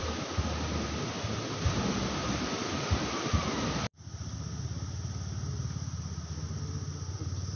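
Rushing, churning water of a spring-fed pool, a steady even wash. About three and a half seconds in it cuts off abruptly, and a quieter steady outdoor hiss with a thin high tone takes its place.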